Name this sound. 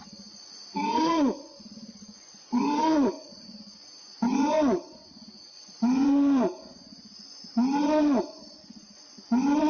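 orangutan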